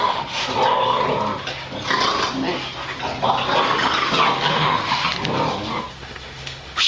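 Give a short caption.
Several boxer dogs in rough play, barking, whimpering and yipping in a near-continuous racket, mixed with the slaps and pats of a man's hands on them. The smacking sounds hard but is only play.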